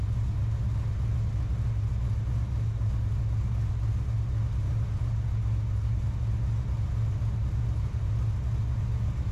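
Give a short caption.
Small-block Chevy V8 in a 1969 Chevelle idling steadily.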